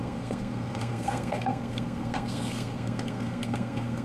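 Small plastic clicks and light handling noise as a multi-pin plastic wire connector is pushed together, with a close pair of clicks about one and a half seconds in. A steady low hum runs underneath.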